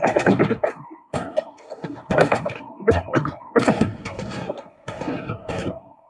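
Typing on a computer keyboard in quick clusters of keystrokes with short pauses between them, over a faint steady tone.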